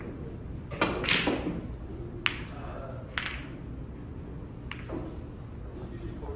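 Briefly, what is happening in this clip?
Snooker balls clicking: a cue strikes the cue ball.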